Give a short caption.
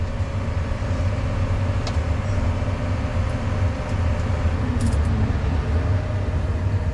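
Cat 335 hydraulic excavator's diesel engine running steadily under load, heard from inside the cab, with a few knocks and clanks as the bucket and arm work.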